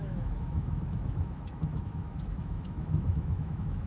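Low, steady rumble of road and wind noise inside a moving car's cabin, with a few faint clicks.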